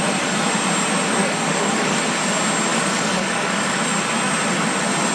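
Jet aircraft engines running, a steady rushing noise.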